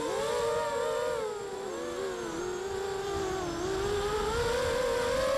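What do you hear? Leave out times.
FPV racing quadcopter's electric motors and propellers whining, heard from the onboard camera, several pitches rising and falling together with the throttle.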